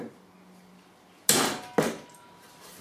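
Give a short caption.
Sharp, irregular knocks of wooden blocks and hand tools being handled and set down on a wooden workbench.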